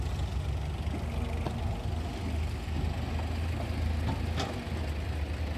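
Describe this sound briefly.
Diesel engines of farm tractors and a Hyundai 210 tracked excavator running steadily with a low drone. A few scattered clanks sound over it.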